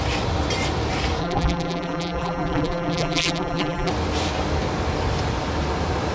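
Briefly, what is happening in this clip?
A 15 HP geared electric motor drives a drying oven's turning agitator paddles with a steady low mechanical hum.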